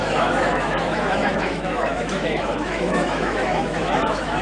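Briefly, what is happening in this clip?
Many people talking at once in a large hall: steady, overlapping chatter with no single voice clear.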